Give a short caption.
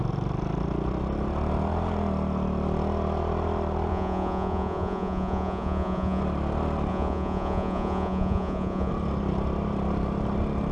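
Motorcycle engine running steadily under load on an uphill off-road ride.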